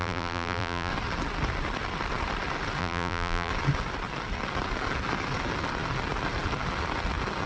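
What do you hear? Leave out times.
Steady heavy rain falling on a paved footpath and roadside vegetation.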